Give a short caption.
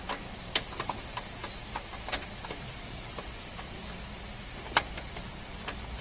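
Irregular sharp metal clicks and light knocks from a Toyota Hilux engine's timing gear being turned and pushed by hand to line its teeth up with the meshing gears.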